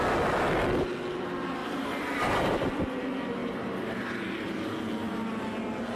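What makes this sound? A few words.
race car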